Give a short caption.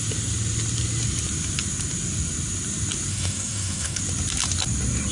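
Small wood fire crackling under an iron kadai, with a steady cricket chorus behind.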